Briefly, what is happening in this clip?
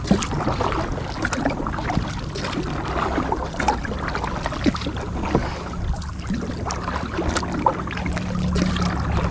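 Water lapping and sloshing against a plastic fishing kayak's hull, with many small knocks and clicks over a low steady hum.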